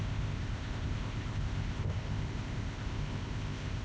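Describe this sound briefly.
Small propeller plane's engine running steadily at climb power through the takeoff roll and climb out, heard from inside the cabin with loud, steady wind rush through the open jump door.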